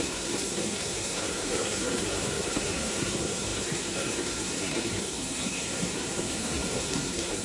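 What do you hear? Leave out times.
Steady machinery hum and hiss of a factory hall.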